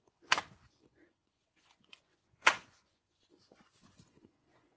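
Spade being driven into a mulched raised bed to dig out an old grapevine's roots: two sharp strikes about two seconds apart, with faint scraping and crackling of soil and roots between.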